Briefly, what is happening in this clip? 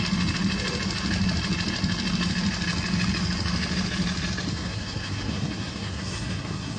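GOA-8-BZ long-arm industrial sewing machine running and stitching through quilted padding, a steady motor and needle-mechanism hum.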